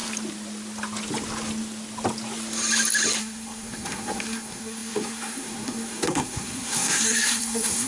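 Choppy river waves splashing and slapping against the hull of a small motorboat over a steady low hum, with a sharp knock against the boat about six seconds in.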